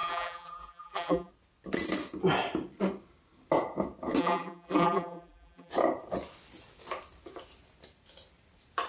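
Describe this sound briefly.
Steel gear shafts and gears of a Honda PL3 manual transmission clinking and knocking against each other and the aluminium case as the countershaft and mainshaft are worked into place together. The clinks and clunks come irregularly.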